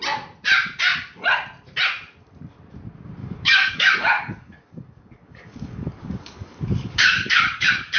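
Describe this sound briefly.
Small dogs barking excitedly in three quick runs of sharp, high-pitched barks, with short pauses between.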